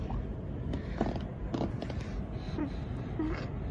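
Steady low rumble of distant city and harbour background noise, with a few short faint tones and clicks over it.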